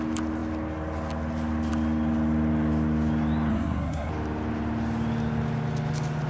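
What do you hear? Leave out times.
A motor vehicle's engine running steadily nearby.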